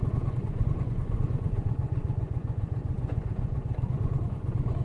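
Indian Challenger's V-twin engine running steadily at low speed, a continuous low pulsing, as the motorcycle rolls slowly along a dirt track.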